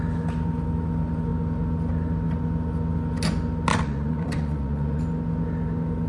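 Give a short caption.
Screwdriver and thin sheet-metal cover of an electric baseboard heater's junction box clicking and clinking as the cover is unscrewed and worked loose.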